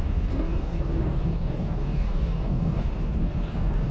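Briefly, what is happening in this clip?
Steady low rumble of a Tokaido Shinkansen Nozomi train running, heard from inside its toilet compartment.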